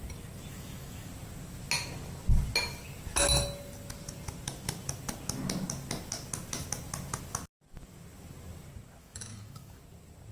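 Stainless-steel mesh sieve knocked against a glass mixing bowl to sift flour into the batter: a few sharp clinks, then a quick, even run of light taps, about five a second, for some four seconds. The taps stop suddenly, and a few faint scrapes follow near the end.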